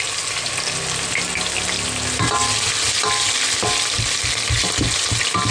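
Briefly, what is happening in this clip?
Sliced onions and garlic sizzling in hot oil in a stainless steel pot, stirred with a wooden spoon that knocks against the pot.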